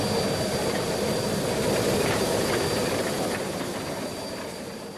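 Steam locomotive working hard under a heavy smoke plume, a dense rumble of rapid exhaust beats, fading away near the end.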